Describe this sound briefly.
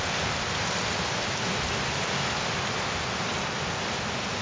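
Heavy rain pouring down steadily in a severe thunderstorm.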